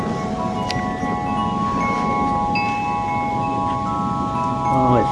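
Wind chimes ringing, several metal tones sounding at different moments and overlapping as they sustain, over a low steady rush of wind.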